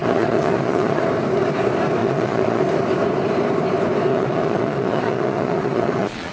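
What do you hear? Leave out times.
Airliner cabin noise: the steady drone of the jet's engines and air.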